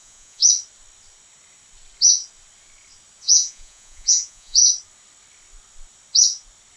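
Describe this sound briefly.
A bird chirping over and over.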